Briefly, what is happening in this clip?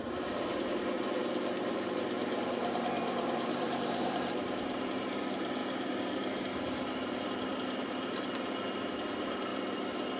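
A bandsaw switches on and runs with a steady hum.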